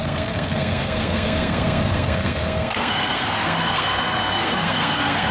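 Plastic bag crinkling as a door visor is unwrapped, over a steady hum. About three seconds in, the sound switches abruptly to a handheld heat gun blowing steadily, an even hiss with a thin high whine.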